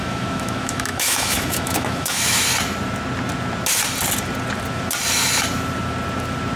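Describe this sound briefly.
Gorman Machine Hustler hook winder pulling 10-gauge copper wire through a toroid core.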